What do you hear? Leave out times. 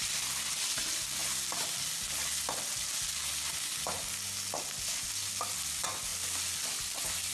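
Stir-frying in a steel wok: a quiet sizzle of chopped garlic in oil, with a metal utensil scraping and clicking against the pan.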